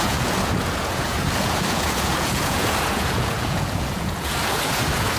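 Sea waves breaking and washing against the rocks of a breakwater, with a surge of surf near the start and another near the end, over the rumble of wind buffeting the microphone.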